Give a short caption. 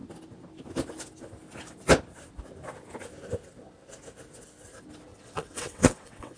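Scissors cutting open a cardboard package: sharp clicks and knocks.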